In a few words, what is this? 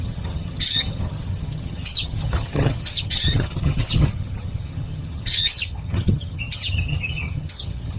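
sunbird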